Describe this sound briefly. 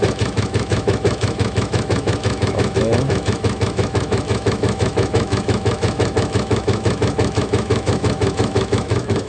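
CNY portable embroidery machine stitching a design, its needle bar working up and down in a fast, even rhythm of strokes, on a test run after a repair to the presser foot.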